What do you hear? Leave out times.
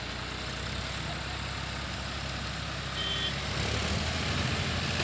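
Several diesel tractor engines running under heavy load as they pull a loaded sugarcane trailer together.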